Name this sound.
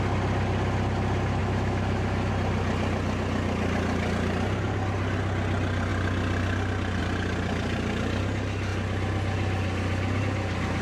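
truck engine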